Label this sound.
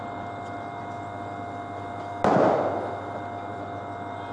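bang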